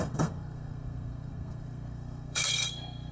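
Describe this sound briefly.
Construction-site work noise.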